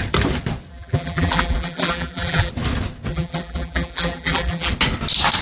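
Irregular small clicks and rattles of test leads and their clips being handled and hooked between a decade resistance box and an amplifier circuit board, with a quick cluster of sharper clicks about five seconds in.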